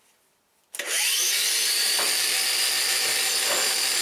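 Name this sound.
angle grinder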